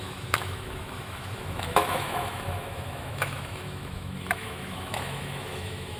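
Sharp clacks of hockey pucks and sticks on an ice rink, four in all, the loudest about one and a half seconds in followed by a short scrape, over a steady low rumble of the arena.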